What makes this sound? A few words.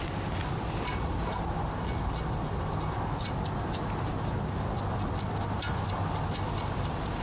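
metal hardware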